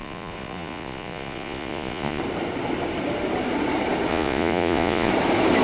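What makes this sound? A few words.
diesel locomotive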